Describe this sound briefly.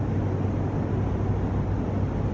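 Steady rushing noise with a low hum underneath, unchanging throughout.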